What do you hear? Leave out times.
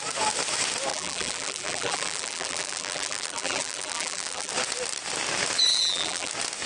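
Safe-and-sane ground fountain fireworks spraying sparks with a continuous hiss and dense crackling.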